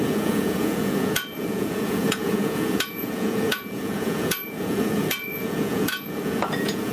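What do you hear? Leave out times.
Hand hammer striking a punch driven into a hot feather Damascus hatchet billet on the anvil, punching the hatchet's eye.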